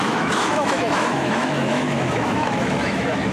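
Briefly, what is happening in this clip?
Engines of a pack of dirt-track hobby stock race cars running together at slow pace, their pitches wavering up and down as drivers blip the throttle.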